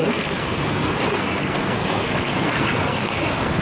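Steady splashing and rushing of pool water as a swimmer in a mermaid tail pushes off and swims close by.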